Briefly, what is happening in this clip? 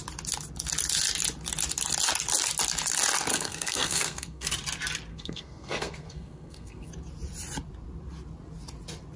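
Foil Pokémon trading card booster pack wrapper crinkling and being torn open by hand.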